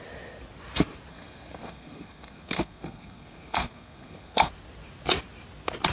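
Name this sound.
slime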